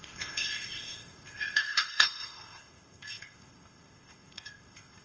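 A fork clinking and scraping against a plate while eating, with a cluster of sharp, ringing clinks about two seconds in and only light taps after that.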